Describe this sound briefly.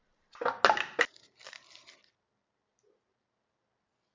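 Plastic Mercedes-Benz wheel center cap being pressed into an alloy wheel's center bore: a series of sharp clicks and snaps, some in quick clusters, as its clips are pushed in and seat.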